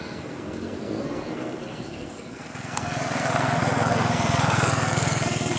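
Motor engine running close by, loud and steady, starting abruptly at a cut about two and a half seconds in, with a high whine that rises toward the end.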